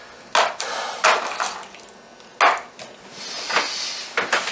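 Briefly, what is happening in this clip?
Small objects knocked and set down on a wooden bedside table: four sharp knocks.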